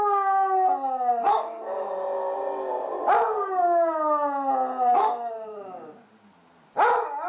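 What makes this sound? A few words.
dog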